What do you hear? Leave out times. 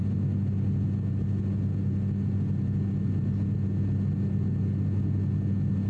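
Cabin noise of an ATR 42-600 turboprop in flight, heard beside the propeller: a loud, steady low propeller drone with a faint steady high whine over it.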